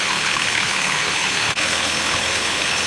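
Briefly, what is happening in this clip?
Skil electric jigsaw running and cutting through a wooden board, a loud steady buzz of motor and reciprocating blade.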